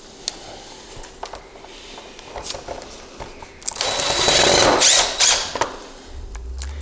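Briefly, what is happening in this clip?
Power drill driving screws into a patio door's aluminium interlock.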